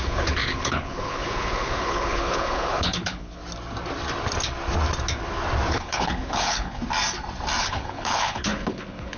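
Irregular metal clanks and knocks as the metal skid plate under a second-generation Toyota Tundra is unbolted and lowered by hand, with hand tools clattering.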